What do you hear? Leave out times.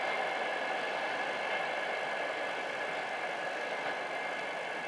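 Class 390 Pendolino electric train moving away, its steady hum and whine fading slowly.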